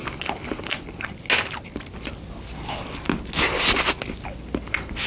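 A person chewing a mouthful of pink Loopy-character cake close to the microphone, with scattered small crunches and clicks, busiest about three to three and a half seconds in.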